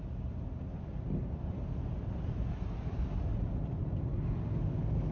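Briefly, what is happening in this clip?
Ducati 1098R's 1198 cc L-twin through a Termignoni 70 mm racing full exhaust, heard from a following car.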